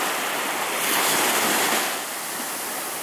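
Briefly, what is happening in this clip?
Baltic Sea surf washing onto a sandy beach.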